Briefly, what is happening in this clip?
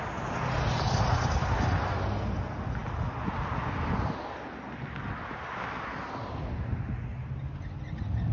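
Road traffic driving past and through the crossing.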